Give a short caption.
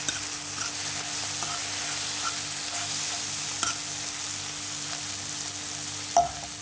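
Eggs in tomato sauce sizzling steadily in a frying pan, with a metal utensil now and then scraping and tapping against the pan.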